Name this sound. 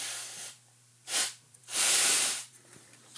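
compressed air can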